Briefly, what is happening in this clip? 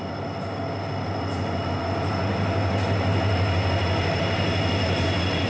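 WDG4D diesel locomotive hauling a freight train, approaching and coming alongside, its engine rumble growing steadily louder under a high steady whine.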